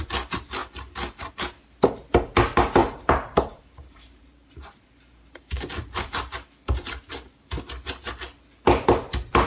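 Kitchen knife rapidly chopping and mincing leafy greens on a plastic cutting board: quick runs of strikes, several a second, with a short pause about three and a half seconds in.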